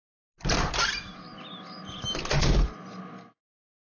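A door opening and then shutting: a pair of knocks about a second in, then a louder bang as it closes a little before three seconds in.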